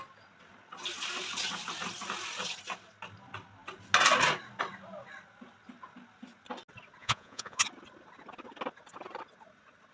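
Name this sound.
potato peeling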